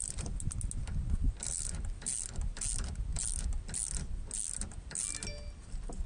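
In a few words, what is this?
ratchet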